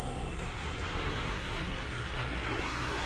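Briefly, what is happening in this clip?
Honda Super Cub C125's 125 cc air-cooled single-cylinder four-stroke engine and exhaust running under way while riding. The engine note steps up and down several times as the speed changes.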